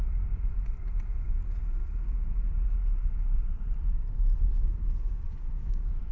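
Steady low rumble of a car's engine and tyres on a snow-covered road, heard from inside the cabin. The sound cuts out for an instant near the end.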